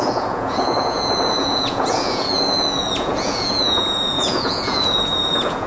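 Infant long-tailed macaque crying: about five high, thin squealing calls in a row, each about a second long and sliding down in pitch at its end. A loud, steady crackling noise runs underneath.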